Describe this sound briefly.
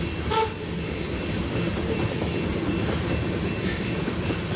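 Loaded covered hopper grain cars of a freight train rolling past, their steel wheels rumbling and clattering steadily over the rails.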